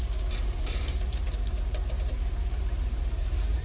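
Jeep Wrangler engine running, loud and low-pitched, with scattered clicks and knocks in the first second and a half.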